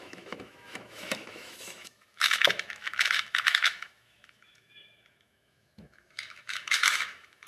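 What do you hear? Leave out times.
Plastic 2×2 Rubik's cube being turned fast by hand in a speed solve: rapid clicking and clacking of the layers, in bursts of quick turns broken by short pauses, ending in a few single clicks.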